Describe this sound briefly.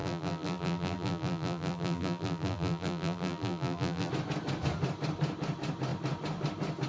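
CNY E960 computerized embroidery machine stitching a design, its needle striking in a rapid, even rhythm.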